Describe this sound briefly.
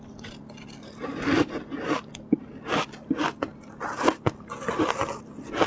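Shaved ice coated in powder being bitten and chewed close to a clip-on microphone: quick runs of crisp crunches with short pauses between mouthfuls.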